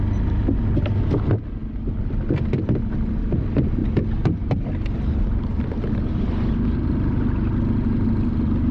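Small fishing boat's engine idling, a steady low hum, with scattered knocks and clicks from the boat and gear; the sound changes abruptly about one and a half seconds in.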